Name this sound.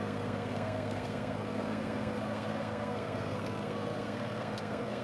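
tractor engine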